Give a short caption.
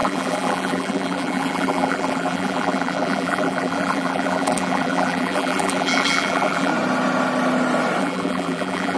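Mahindra Arjun Ultra-1 555 DI tractor's four-cylinder diesel engine running steadily under load as the tractor, bogged in deep mud, strains to drive out.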